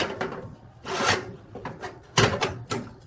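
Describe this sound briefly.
Hinged square-tube metal table frame being folded by hand, its tubes and hinge joints clanking and rattling in irregular knocks.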